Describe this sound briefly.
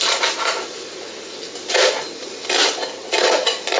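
Chef's knife chopping a lemongrass stalk on a plastic cutting board, each stroke a sharp knock of the blade on the board. A quick run of chops opens.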